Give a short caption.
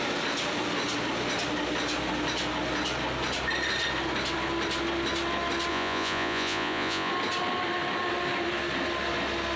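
Fine Mughal 22 HP diesel engine of the Ruston Hornsby type running steadily while driving a cutter machine. It makes a loud, even mechanical clatter with a regular beat of knocks and a steady hum over it.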